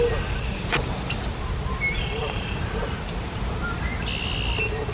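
Outdoor wildlife ambience: scattered short songbird chirps over a steady low rumble, with one sharp click about a second in.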